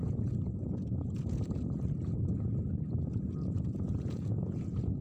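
Steady low rumble of wind and sea around a small outrigger fishing boat on open water.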